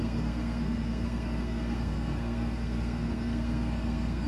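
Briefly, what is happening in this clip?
Steady low mechanical hum with a constant drone and a deep rumble underneath, unchanging throughout.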